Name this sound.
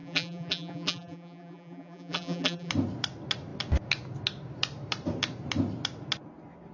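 pop-it toy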